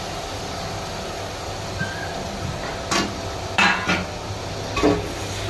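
Onions and chopped tomatoes frying in oil in a metal pot with a steady sizzle, broken by three sharp clinks of a metal slotted spoon against the pot as they are stirred, in the second half.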